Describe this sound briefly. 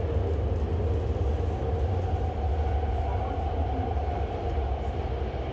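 Hohhot Metro Line 1 train running at speed, heard from inside the carriage: steady running noise over a heavy low rumble.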